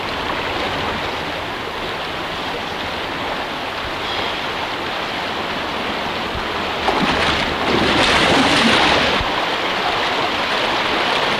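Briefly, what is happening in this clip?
Fast-flowing river water rushing steadily, with louder splashing surges as a man in waders thrashes, falls and is swept along through the current.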